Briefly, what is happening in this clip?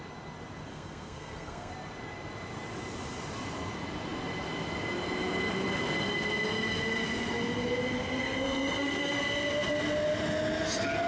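Electric train accelerating, its traction motors whining in tones that rise steadily in pitch as the train grows louder, over a steady higher ringing tone.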